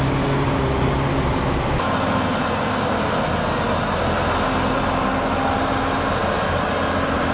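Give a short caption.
Heavy diesel engine of a Cat wheel loader running steadily under load while pushing and compacting maize silage on the clamp.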